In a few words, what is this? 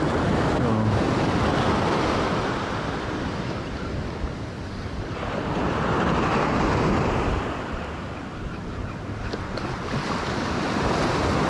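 ocean waves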